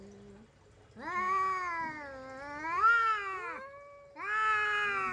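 Two domestic cats squaring off before a fight: a low, steady growl, then two long wavering yowls of threat. The first yowl swells and rises in pitch near its end; the second slides downward.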